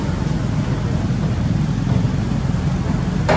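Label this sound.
motorbike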